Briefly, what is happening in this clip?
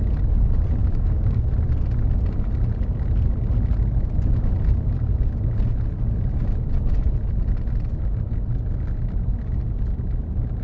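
Car driving at motorway speed: a steady low rumble of tyre, road and engine noise.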